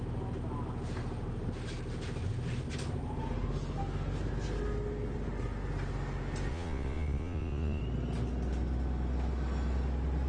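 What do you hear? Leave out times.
Cabin sound of a 2007 Orion VII hybrid bus under way.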